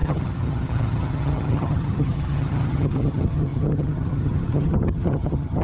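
Motorcycle engine running steadily while riding on a gravel road, with wind on the microphone and frequent knocks and rattles from the rough surface, busier in the second half.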